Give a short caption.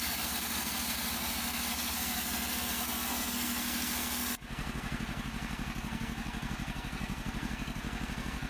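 Large vertical band saw running steadily.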